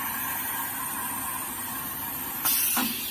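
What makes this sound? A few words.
compressed air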